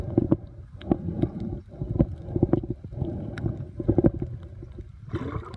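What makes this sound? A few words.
underwater water movement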